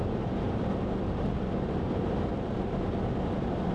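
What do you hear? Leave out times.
Car cabin noise at motorway speed: steady tyre and road roar with a low engine drone.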